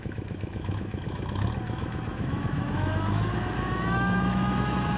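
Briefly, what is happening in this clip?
Farm tractor engine running under load, getting steadily louder as it comes closer.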